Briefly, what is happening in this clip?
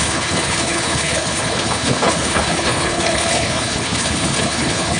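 Caterpillar 336E excavator's diesel engine running steadily with a whine, its crusher bucket working rubble.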